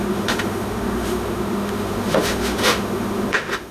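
Kitchen knife cutting raw beef roast into cubes on a plastic cutting board: the blade rubs through the meat, with about five separate knocks as it meets the board, over a steady low hum.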